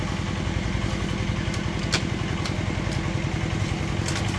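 A small engine running steadily, with a few light clicks over it, the sharpest about two seconds in.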